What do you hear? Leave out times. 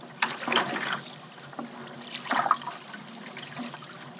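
A paddle dipping and pulling through water, with splashes and drips over a steady wash. A few strokes stand out.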